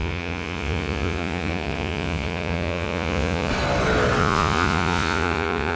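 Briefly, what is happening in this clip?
Boeing 737-500's CFM56-3 jet engines spooling up on the takeoff roll.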